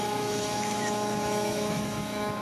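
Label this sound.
grab dredger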